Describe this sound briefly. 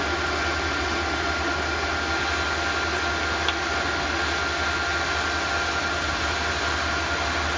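Small induction heater running steadily while melting bronze in a graphite crucible: a constant low hum with a few steady high tones over an even noise.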